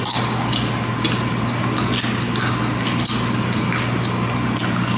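A person chewing a mouthful of popcorn, with soft crunches at irregular intervals, the sharpest about three seconds in.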